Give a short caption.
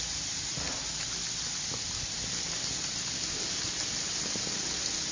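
Very heavy sleet falling: a steady hiss of ice pellets striking the snow-covered surfaces, with scattered small ticks of single pellets.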